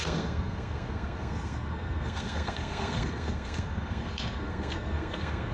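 Cardboard box and plastic-wrapped vacuum parts being handled during unboxing: rustling and small knocks, with one louder scrape just after the start, over a steady low hum.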